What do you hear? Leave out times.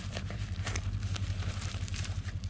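Scissors snipping through black plastic parcel wrap, with the plastic crinkling and crackling as hands pull it open: irregular sharp snips and rustles over a steady low hum.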